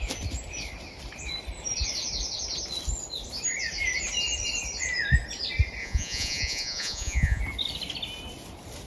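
Songbirds singing faintly, a run of quick repeated trills and chirps, with a few low thumps.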